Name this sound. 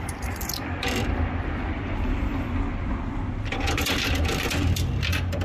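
coin pusher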